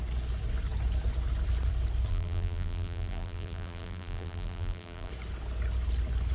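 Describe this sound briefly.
Small stacked-stone garden fountain trickling steadily.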